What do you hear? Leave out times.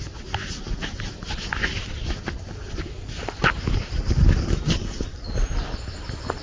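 Footsteps crunching through forest leaf litter and twigs.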